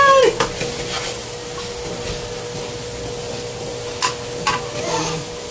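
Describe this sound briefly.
Sewing machine at rest: a faint steady hum with a few light clicks, the motor not running.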